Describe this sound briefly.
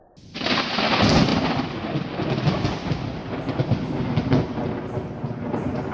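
Thunder from a nearby lightning strike.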